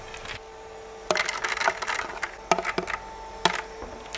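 Ice cubes being dropped into the plastic water reservoir of an Arctic Air Ultra evaporative cooler: about six sharp clicks and clunks at irregular intervals, over a steady hum.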